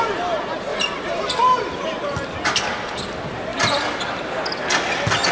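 A basketball being dribbled on a hardwood court, sharp bounces at irregular intervals, over the faint murmur of the arena crowd and faint voices.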